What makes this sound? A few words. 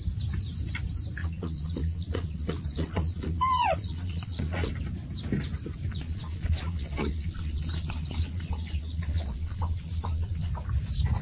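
monkey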